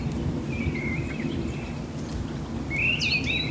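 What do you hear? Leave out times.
Small birds chirping and singing in short, scattered phrases, faint over low outdoor background noise, with a few soft knocks.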